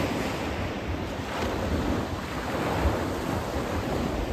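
Small waves breaking and washing over a shingle beach, with gusts of wind buffeting the microphone.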